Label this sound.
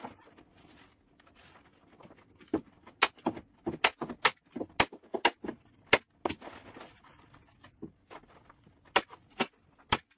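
staple gun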